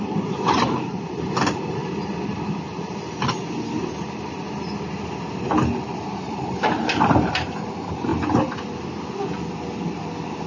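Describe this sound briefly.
A crawler excavator's diesel engine runs steadily under hydraulic load. Its steel track clanks sharply several times as the derailed track is worked back onto the idler and rollers.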